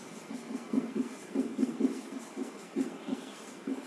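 Felt-tip whiteboard marker squeaking on a whiteboard as it is written with, in short strokes of about three or four a second.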